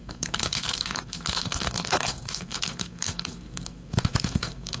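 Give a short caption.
Plastic wrapper of a Chiikawa trading card pack crinkling and tearing open by hand, in irregular bursts of crackling.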